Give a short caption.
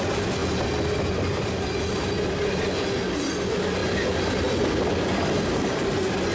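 Freight cars, mostly tank cars, rolling steadily past at close range: wheels clattering over rail joints with occasional short squeals and clanks. A steady ringing tone from the grade crossing's mechanical bell sounds over the clatter.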